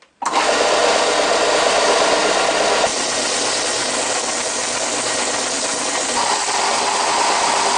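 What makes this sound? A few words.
belt sander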